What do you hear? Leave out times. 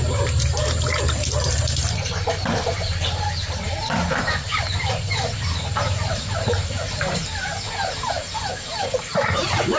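Domestic animals calling.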